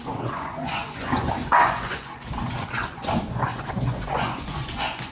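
Two dogs playing together: short scuffles and clicks on a wooden floor mixed with brief dog vocal sounds, the loudest a single short bark a little over one and a half seconds in.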